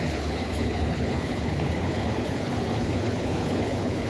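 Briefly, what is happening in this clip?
London Underground S Stock train at a platform: a steady door-closing warning tone.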